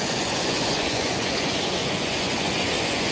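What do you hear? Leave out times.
Hot water from the Boiling River hot spring rushing and splashing over rocks into the river: a steady, even rush of water.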